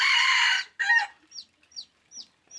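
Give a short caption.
Jungle fowl roosters crowing.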